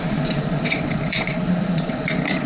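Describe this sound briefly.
Scattered light clicks and taps at irregular intervals.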